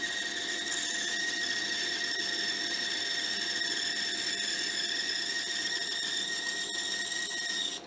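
Bandsaw cutting through a block of wood, a steady high-pitched whine over the running saw. Near the end the cut finishes and the whine stops suddenly.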